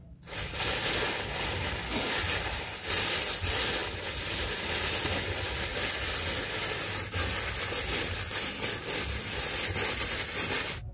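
Loud, even rustling hiss of cloth rubbing over the phone's microphone while the phone is handled and moved. It starts suddenly about half a second in and cuts off suddenly about a second before the end.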